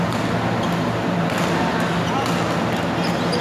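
Badminton rackets striking a shuttlecock in rally play: several sharp hits, the clearest about one and a half seconds in, over a steady low hum.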